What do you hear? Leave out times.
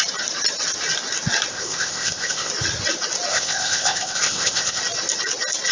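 A small screwdriver stirring two-part epoxy glue in a little plastic cup.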